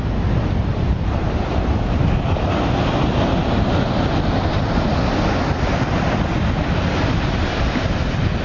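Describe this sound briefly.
Ocean surf rolling in and washing ashore, with wind buffeting the microphone.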